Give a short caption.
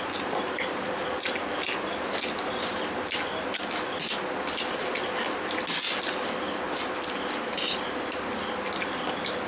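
Two people eating instant noodles with forks from steel plates: frequent short clicks and scrapes of the forks on the plates, mixed with chewing and slurping of the noodles. A faint steady hum runs underneath.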